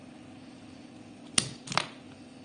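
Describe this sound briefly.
Indian peafowl eggshells crackling as fingers pick and peel away broken shell. There are several short, crisp crackles.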